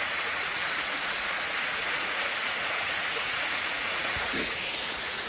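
Small waterfall spilling over a rock ledge into a pool: a steady rush of falling water.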